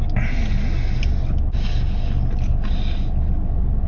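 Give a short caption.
A steady low rumble with a constant hum underneath, and every so often brief soft noises of a person chewing food.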